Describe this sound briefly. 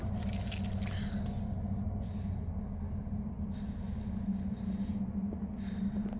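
A car door knocks shut.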